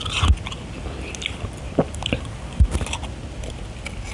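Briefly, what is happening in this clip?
Close-up chewing of packed shaved ice made from a frozen water bottle.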